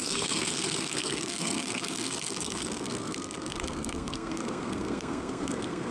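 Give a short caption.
Dough rolls frying in hot oil in a small pan over a gas cartridge stove.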